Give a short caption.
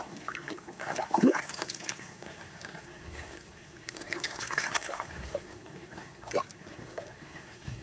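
Swamp water sloshing and splashing in irregular bursts as someone wades through it.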